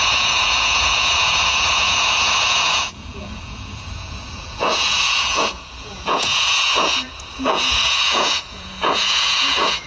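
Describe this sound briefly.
Bachmann G-scale GWR 45xx 2-6-2 Prairie tank locomotive's sound card.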